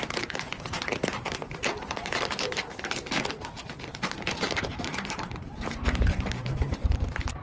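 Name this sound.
plastic bag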